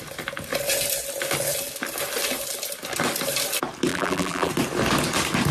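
Nature C3 soy wax flakes being poured out of a plastic bag into an aluminium pouring pitcher: the bag crinkles and the flakes patter and tick against the metal.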